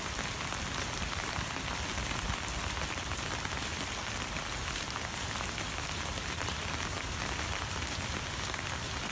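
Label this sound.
rain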